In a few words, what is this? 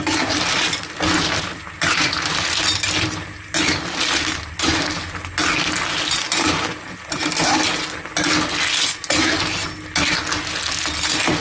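stirring spoon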